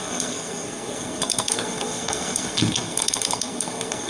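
Scattered clicks from a computer keyboard and mouse, about nine irregular clicks, several bunched together late on, over a faint steady background.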